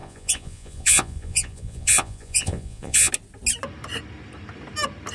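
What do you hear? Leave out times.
Engine idling.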